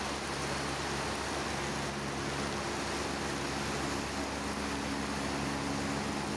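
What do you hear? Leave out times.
AgustaWestland AW109 twin-turbine helicopter taxiing with its rotors turning: a steady engine and rotor hum with several held tones, under the hiss of heavy rain.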